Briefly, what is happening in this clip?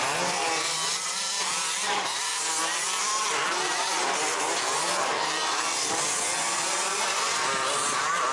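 Several 1/5-scale petrol RC race cars at once, their small two-stroke engines buzzing at high revs. The pitch rises and falls over and over as the cars accelerate and brake, and the engines overlap into a steady din.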